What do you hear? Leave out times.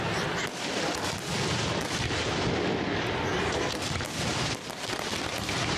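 Fireworks display: aerial shells bursting in rapid, overlapping succession, a dense run of bangs throughout.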